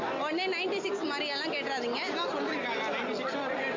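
A woman talking, with crowd chatter behind her.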